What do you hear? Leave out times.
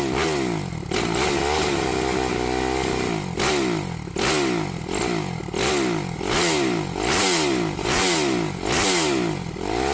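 Suzuki RM-Z250 single-cylinder four-stroke motocross engine, fitted with a Pro Circuit exhaust, idling steadily.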